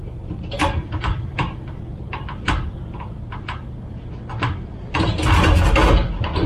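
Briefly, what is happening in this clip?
Irregular light clicks and taps of plastic and metal as a replacement fuel pump module is handled with gloved hands over the fuel tank opening.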